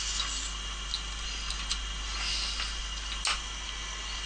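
Handling noise on a workbench: light rustling and small clinks as a gloved hand reaches across, with one sharp click a little past halfway.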